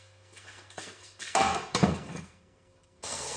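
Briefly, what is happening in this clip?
Kitchen cooking sounds: a few knocks of utensils against pots and pans.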